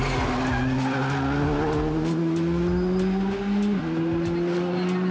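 Škoda Fabia rally car engine under hard acceleration, its pitch climbing steadily. A quick upshift about four seconds in drops the pitch before it climbs again. Sharp crackles sound over the engine in the second half.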